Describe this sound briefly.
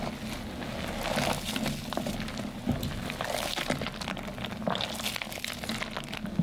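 Hands squeezing and kneading dyed gym chalk soaked in water, with dense, irregular wet crackling and crunching as the chalk crumbles into paste.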